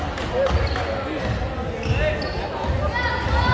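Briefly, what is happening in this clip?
A basketball dribbled on a hardwood gym floor during a game, repeated low bounces in a large, echoing hall, with spectators talking.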